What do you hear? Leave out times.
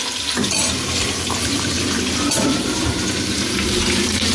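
Sliced onions and spices sizzling in hot oil in a pressure-cooker pot. A metal slotted spoon gives a few sharp clicks against the pot.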